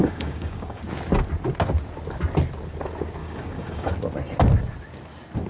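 Car door sounds of a Mercedes-Benz sedan: a few latch clicks and knocks, then one heavy door thump about three-quarters of the way through, over a low vehicle hum that fades soon after.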